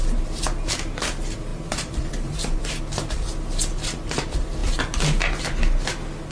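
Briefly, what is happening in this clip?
A deck of tarot cards being shuffled by hand, overhand style: a steady run of quick, irregular card clicks and slides.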